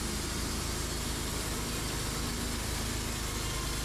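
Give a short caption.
Wood-Mizer LT15 Wide portable bandsaw mill running, its band blade sawing through a hemlock log.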